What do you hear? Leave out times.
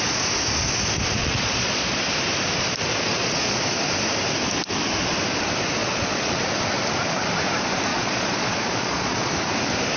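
Waterfall's steady rushing of falling water, with a few soft low bumps along the way.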